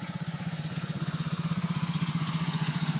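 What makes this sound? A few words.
motorcycle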